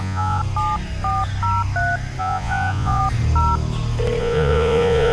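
Telephone touch-tone keypad dialing a number: about ten short two-tone beeps in quick succession, then one longer steady tone as the call goes through.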